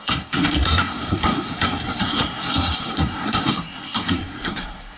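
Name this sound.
hand tools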